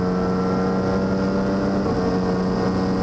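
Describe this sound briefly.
Racing motorcycle engine heard from a camera mounted on the bike, over steady wind rush.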